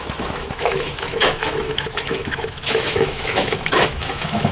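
A goat rummaging and eating grain in a plastic feed pan at a milking stand: scattered rustling with a handful of sharp clicks and knocks from muzzle on pan and the wooden stanchion.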